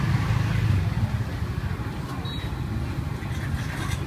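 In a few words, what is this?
traffic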